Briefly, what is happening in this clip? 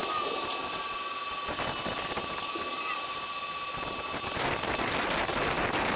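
Outdoor ambience sped up twentyfold: a steady noisy wash broken by many short bursts, with a thin steady high tone held throughout.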